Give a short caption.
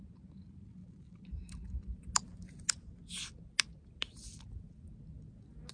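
Chewing gum, close to the microphone.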